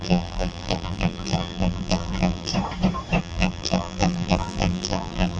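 Steam locomotive working a passenger train, its exhaust beating in a steady chuff of about three beats a second.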